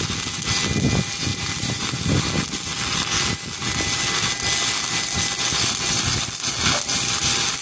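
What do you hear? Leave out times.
Stick-welding arc crackling and hissing steadily as an electrode burns against the steel.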